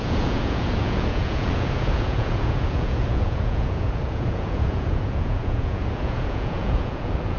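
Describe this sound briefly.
Ocean surf breaking and washing on a beach, with wind rumbling on the microphone.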